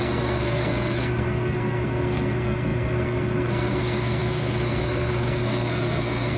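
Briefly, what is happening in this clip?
Logan 10-inch metal lathe running with a steady motor and drive hum while a high-speed steel tool turns the outside of an aluminum workpiece.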